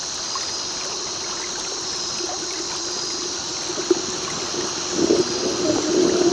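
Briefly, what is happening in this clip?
Shallow mountain creek running over rocks: a steady rush of flowing water.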